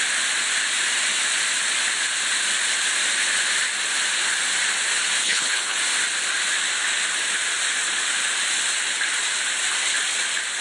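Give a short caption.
Pea-sized hail and rain pelting a concrete driveway and a parked pickup truck: a dense, steady hiss.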